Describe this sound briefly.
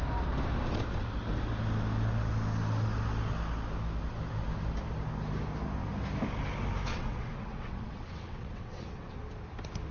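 A motor scooter's small engine running at idle, a steady low hum.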